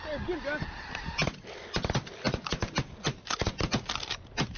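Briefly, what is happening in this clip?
A large flock of snow geese calling overhead, a dense, unbroken chorus of short high honks.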